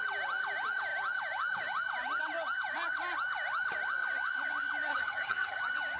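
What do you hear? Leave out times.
Emergency vehicle siren sounding in a fast warble.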